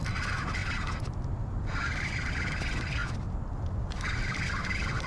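Fishing reel cranked in spurts during a retrieve: a whirring scrape lasting about a second and a half, three times with short pauses between, over a low steady rumble of wind.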